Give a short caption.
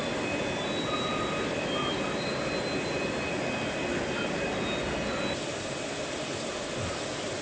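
Steady rushing hum of fish-room aeration and water filtration serving rows of aquarium tanks, with a few faint short high tones over it.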